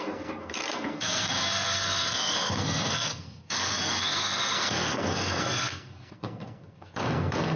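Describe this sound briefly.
Electric drill running with a high whine that wavers in pitch.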